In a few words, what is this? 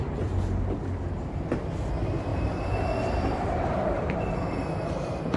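street traffic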